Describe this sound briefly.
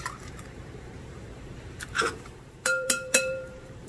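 Kitchen utensils and dishes clinking and clattering, several clinks ringing briefly like metal or glass, over a steady low hum.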